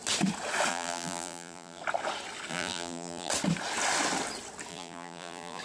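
A wooden stick slapping down on the river surface, with splashing and sloshing water after each blow: two loud strikes about three seconds apart and a lighter one between. This is the beating of the water that drives fish toward a trammel net.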